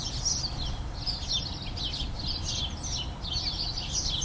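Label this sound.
birds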